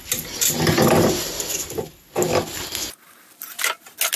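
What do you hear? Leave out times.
Screwdriver prying and scraping at the stacked steel laminations of a small transformer clamped in a bench vise, working them loose.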